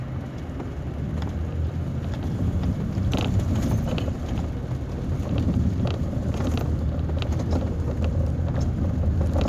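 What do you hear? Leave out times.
Intercity coach on the move heard from inside the passenger cabin: a low engine drone with road noise.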